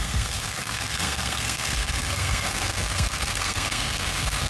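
Ribeye steak frying in a hot pan with a melting pat of garlic butter, a steady sizzle with scattered small crackles and pops.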